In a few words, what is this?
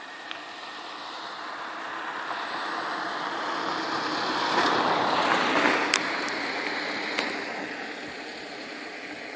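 model airplane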